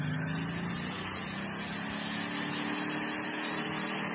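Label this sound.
car engine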